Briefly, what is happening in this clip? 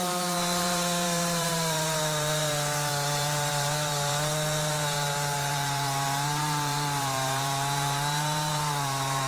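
Husqvarna two-stroke chainsaw with a 20-inch bar cutting through a log at full throttle.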